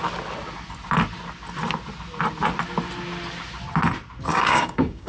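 Small sailing hardware being handled on a wooden workbench: about half a dozen separate clicks, clinks and knocks as the metal double block, shackle and plastic cleat of a rope trapeze adjuster tap against each other and the bench, with brief rope rubbing between them.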